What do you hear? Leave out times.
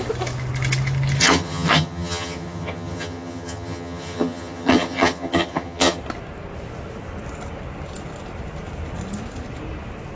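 Irregular clinks and clicks of steel parts and a wrench being handled and tightened against the head of an angle grinder while a steel bracket is fitted to it.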